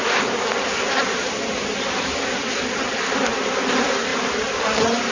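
Honeybees buzzing, a steady hum of many bees.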